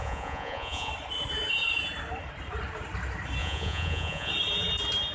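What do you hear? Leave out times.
Outdoor background noise: a steady low rumble like distant traffic, with short high-pitched chirps or calls breaking in several times.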